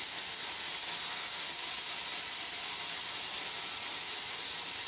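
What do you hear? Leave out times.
Homemade band sawmill's blade cutting steadily along a coconut-palm log: a continuous, even sawing noise from the blade and machine.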